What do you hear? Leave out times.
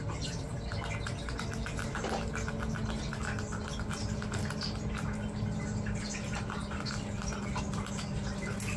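Pet rats scratching and nibbling about their play area.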